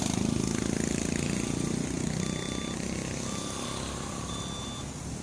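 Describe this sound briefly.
Ready-mix concrete mixer truck's diesel engine running as the truck reverses up to a concrete pump.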